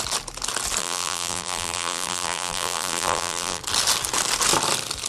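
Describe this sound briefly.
Thin clear plastic bag crinkling as small toy figures are worked out of it by hand: a dense, continuous rustle with many sharp crackles.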